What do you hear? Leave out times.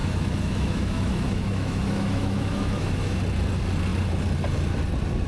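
ATV engine running steadily under way, a constant low drone with no big changes in revs.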